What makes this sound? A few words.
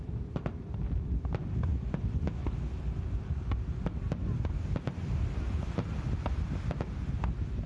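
fireworks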